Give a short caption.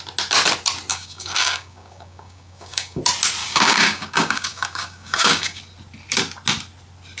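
Clear plastic clamshell tray being handled and pried open.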